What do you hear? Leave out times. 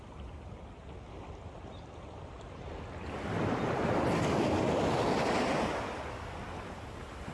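Small waves lapping up a sandy beach in a calm bay.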